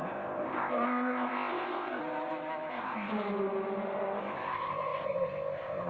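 Engines of several sports-prototype endurance race cars running through a corner together, overlapping at loud volume, their pitches sliding down and climbing again as they brake, change gear and accelerate away.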